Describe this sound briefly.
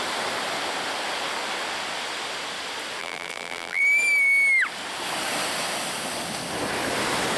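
Ocean surf washing in over a sand beach, a steady hiss of breaking and receding waves that swells and ebbs.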